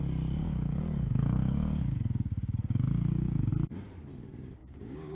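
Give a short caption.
Enduro dirt bike engines.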